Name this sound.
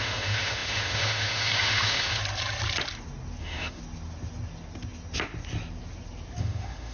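pouring water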